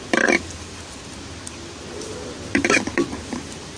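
Metal knitting needles clicking against each other while knit stitches are worked, in two short clusters of clicks: one about half a second in and another, of several clicks, near three seconds in.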